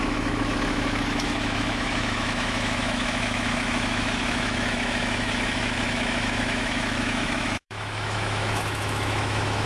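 Diesel engine of a 2009 KME pumper fire engine (Caterpillar C-13) idling with a steady low hum. The sound cuts out for an instant about seven and a half seconds in, then the same steady idle carries on.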